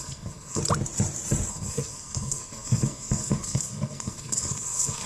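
Wire whisk beating a thick banana bread batter in a stainless steel bowl: quick, uneven strokes clacking against the metal bowl, about three a second.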